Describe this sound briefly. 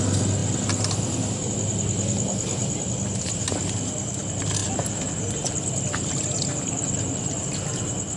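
Steady high-pitched insect chorus with a fast, even pulse, over a low rumble, with scattered light clicks and taps.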